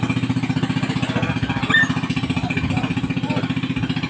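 Small boat engine running steadily with an even, rapid chugging beat, as from a motorized outrigger banca coming down the channel. A short call from a voice cuts in about two seconds in.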